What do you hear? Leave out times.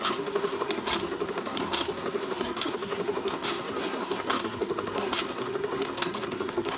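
Automatic vertical form-fill-seal pouch packing machine running.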